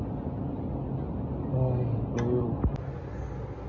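Steady low mechanical hum of running kitchen machinery, with a brief mumbled voice about two seconds in and a sharp knock shortly before three seconds.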